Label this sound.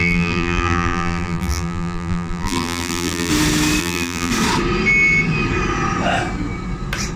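RC truck motor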